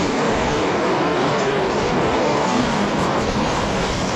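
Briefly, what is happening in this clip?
Several radio-controlled 4WD off-road buggies racing on a dirt track, their motors continually rising and falling in pitch as they accelerate and brake around the corners.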